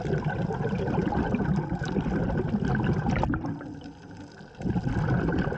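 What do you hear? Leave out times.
Scuba diver breathing through a regulator underwater.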